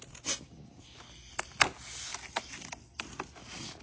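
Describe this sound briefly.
A French bulldog breathing and sniffing, with irregular clicks, taps and scrapes of a cardboard dog advent calendar as a door is pressed and pried open.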